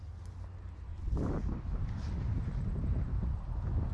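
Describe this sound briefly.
Footsteps on orchard grass with scattered knocks and rustles, over a steady low rumble of wind or handling on the microphone.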